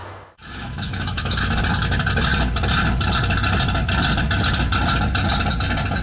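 An engine running steadily with a rapid, rough pulse. It starts abruptly less than half a second in, after a moment of silence.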